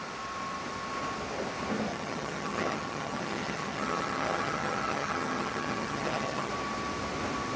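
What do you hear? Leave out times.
Keikyu 600 series electric train running, heard from inside the car.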